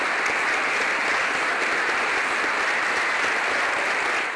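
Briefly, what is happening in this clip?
Concert audience applauding.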